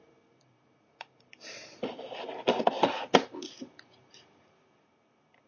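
Light clicks and a scraping rustle of a utensil working against a plastic candy mold and dish, with a sharper tap about three and a half seconds in.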